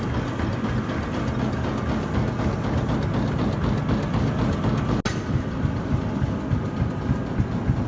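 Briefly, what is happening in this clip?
Tyre-recycling machinery running steadily: conveyor belts carrying rubber crumb and the tyre grinding mill.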